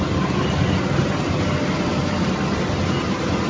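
Wood crushing and grinding production line running: a loud, steady machine din from its motors, mill and air handling, with faint steady hum tones under it.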